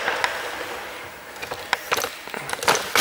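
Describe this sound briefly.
Scattered clicks, knocks and rustling from hands working a BMW 3 Series door's exterior handle parts while putting the handle mechanism back.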